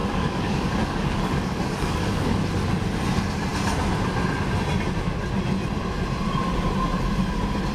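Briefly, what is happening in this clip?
Freight train cars rolling steadily past, a continuous rumble of steel wheels on the rails.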